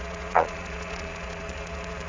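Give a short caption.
Steady electrical hum of the Apollo air-to-ground radio channel, several constant tones with a hiss over them, broken by a few short blips.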